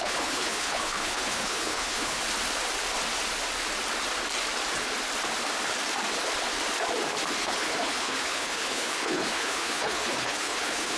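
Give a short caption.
Small waterfall pouring into a shallow rock pool: a steady rush of falling water, with a few brief louder splashes from people standing under the stream.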